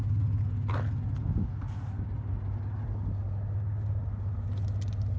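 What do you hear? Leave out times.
Vehicle engine running steadily at low speed, a constant low hum.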